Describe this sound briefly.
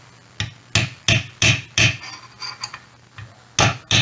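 Light taps of a small hammer on a brass rod, driving the plastic wire plug of a Honda GL1100 stator into its seat in the aluminium rear engine cover. The taps come in quick bursts of three to six, with pauses between the bursts.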